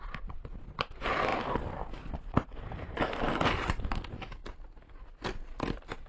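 Box cutter slicing the tape and cardboard of a parcel: two longer scraping cuts, about a second in and about three seconds in, among sharp clicks and taps on the cardboard.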